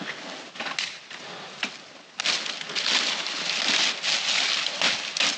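Dry leaves rustling and twigs cracking on a leaf-covered forest floor as a branch is handled and dragged through them, with several sharp snaps.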